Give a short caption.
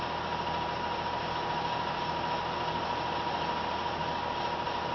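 Molins Mk8 cigarette-making machine running steadily: a dense, even mechanical whir with a constant high whine through it.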